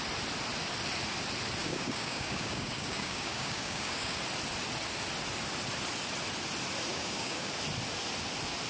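Muddy canal water rushing and churning below a barrage's piers, a steady, unbroken rushing noise.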